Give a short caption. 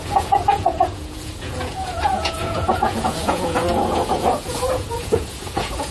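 Flock of chickens clucking steadily.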